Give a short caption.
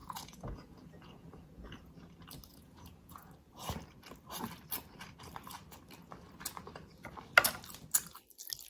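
Close-miked chewing and biting of spicy braised ox feet.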